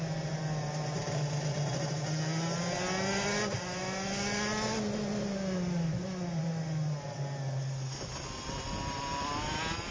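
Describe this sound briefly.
TM K9C 125cc two-stroke shifter kart engine at racing speed, heard from the driver's seat. Its pitch climbs and falls again and again as it is run through the six-speed sequential gearbox.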